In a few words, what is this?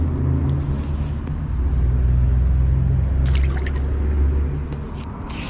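water splash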